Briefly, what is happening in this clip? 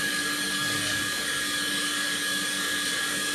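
Steady whirring hum of a running motor-driven fan: a constant low tone and a higher whine over an even rushing hiss, unchanging throughout.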